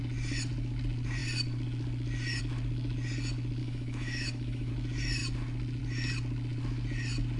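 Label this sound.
rod turner motor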